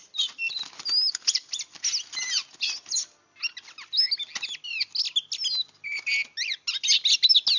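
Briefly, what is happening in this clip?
Oriental magpie-robin (kacer) singing a rapid, varied run of loud whistles and chirps with brief pauses, mixed with wings fluttering against a wire cage.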